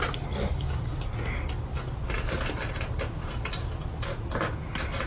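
A run of irregular light metallic clicks and taps from small terminal hardware being handled on the studs of LiFePO4 battery cells.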